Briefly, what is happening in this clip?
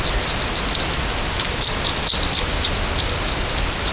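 European hedgehog crunching dry food from a bowl.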